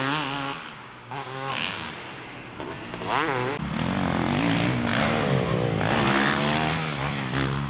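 Motocross dirt bike engine revving hard, its pitch climbing and falling back again and again with the throttle. It drops quieter for a couple of seconds about half a second in, then comes back strongly.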